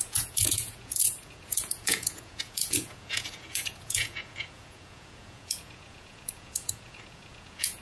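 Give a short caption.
Small magnetic balls clicking sharply together one at a time as they snap into place, with a few short rattling bursts of many balls shuffling against each other.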